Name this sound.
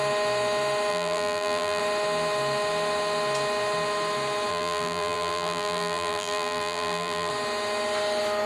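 boring machine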